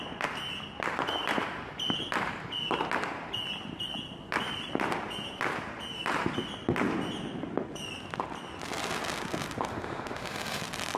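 Fireworks and firecrackers banging in quick, irregular succession, more than a dozen sharp reports. From about eight and a half seconds in, a firework launching close by with a rushing, crackling hiss.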